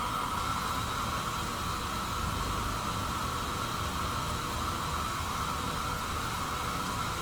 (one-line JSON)
{"title": "Hradní, Ostrava-Slezská Ostrava, Czechia - Proluky - Cesta tam a zase zpátky", "date": "2022-04-11 13:04:00", "description": "zvuková krajina z okolí hradu", "latitude": "49.83", "longitude": "18.30", "altitude": "214", "timezone": "Europe/Prague"}